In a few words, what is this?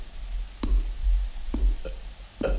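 footsteps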